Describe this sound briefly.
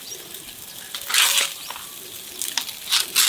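Grilled meat chunks being pushed off metal skewers with a knife: repeated short scraping bursts of metal on metal at irregular intervals, with the meat sliding down onto lavash.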